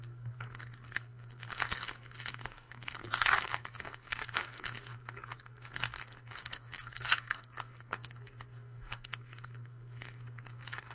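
A trading-card pack wrapper being torn open and crinkled by hand: irregular crackling rustles, loudest about three and seven seconds in.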